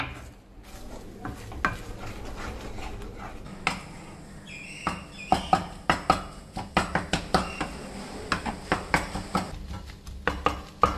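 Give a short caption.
Wooden spatula stirring and scraping scrambled egg bhurji around a kadai.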